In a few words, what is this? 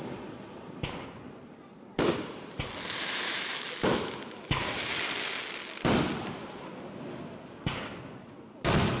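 fireworks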